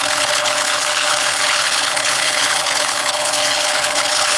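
A resealable plastic bag of shell-on shrimp being shaken and worked by hand to coat them in oil and seasoning, played back sped up. It makes a steady, even rustling hiss that sounds thin, with nothing deep in it.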